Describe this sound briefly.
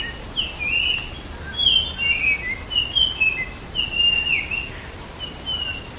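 Spotted ground thrush singing.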